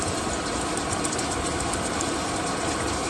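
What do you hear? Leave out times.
A steady low mechanical hum, with faint light ticks as seasoning is shaken from a canister into a pot of ground beef.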